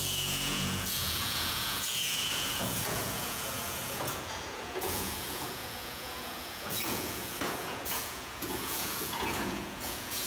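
Vacuum rice packing machine at work: two sharp bursts of compressed-air hiss in the first few seconds, then a string of short mechanical clacks and knocks.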